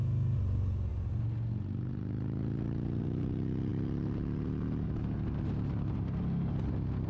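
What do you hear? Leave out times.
Motorcycle engine running on the move, its revs climbing and dropping again and again as the rider accelerates and eases off through the bends.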